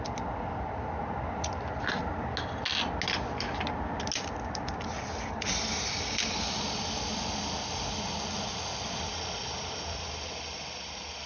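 Small metal clicks and snaps from the Shimano Calcutta Conquest 400 baitcasting reel as it is handled and closed up. About five seconds in, its spool is set free-spinning with the brake off, giving a steady high whir that fades slowly as the spool runs down on its freshly overhauled, lightly greased bearings.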